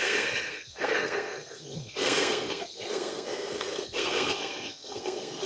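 A person breathing heavily close to the microphone, about one breath a second.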